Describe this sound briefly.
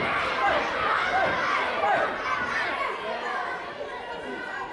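Small live crowd chattering and calling out.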